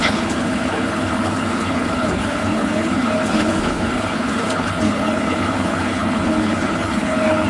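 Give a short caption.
Cat 309 excavator's diesel engine running steadily under work, its pitch wavering a little as the hydraulics are loaded.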